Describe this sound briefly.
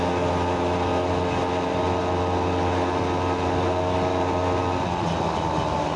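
Small moped engine of a motorized tricycle running under way. Its pitch dips.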